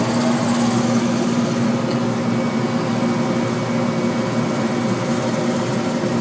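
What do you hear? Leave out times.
Geothermal heat pump running under refrigerant charge.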